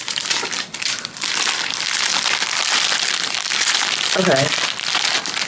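Clear plastic packaging sleeves crinkling as several packaged bracelets are handled and gathered together, lighter at first and dense from about a second in.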